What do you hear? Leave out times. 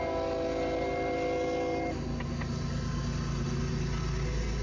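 A diesel freight locomotive's air horn sounding its warning as it nears a grade crossing.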